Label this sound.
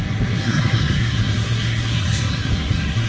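freight train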